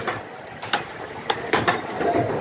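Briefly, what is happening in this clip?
A butcher's cleaver chopping through a goat carcass onto a wooden log chopping block: a series of sharp, irregular strikes, some with a metallic clink.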